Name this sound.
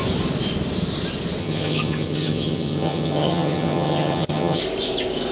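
pouring liquid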